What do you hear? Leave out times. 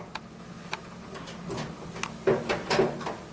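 A key worked in a door lock: keys jingling and a string of metal clicks.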